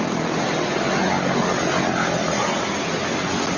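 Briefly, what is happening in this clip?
A pack of quarter midget race cars with single-cylinder Briggs & Stratton Animal engines running flat out around a small oval.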